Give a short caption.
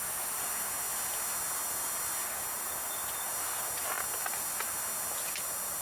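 Steady hiss of distant road traffic.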